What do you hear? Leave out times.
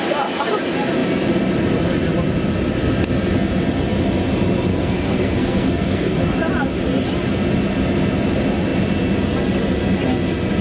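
Steady machinery drone inside a tourist submarine's passenger cabin, with a few held hum tones over a constant rumble.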